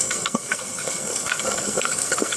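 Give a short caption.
Underwater sound heard through a submerged camera: a steady hiss scattered with crackling clicks.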